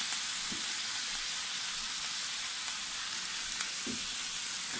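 Diced peppers, tomato and onion sizzling steadily in oil in a frying pan.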